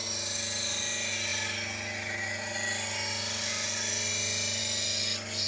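8-inch bench grinder running steadily at about 1400 rpm with its motor humming, while a steel bowl gouge is ground on its CBN wheel, giving a constant high grinding hiss. The hiss dips briefly near the end.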